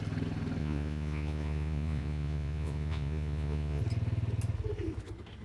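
Small motorcycle engine running steadily with a fast, even pulse, then stopping about five seconds in.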